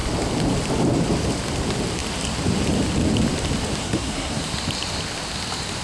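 Thunder rumbling in two swells, about a second in and again around three seconds, over steady rain falling with scattered drop ticks.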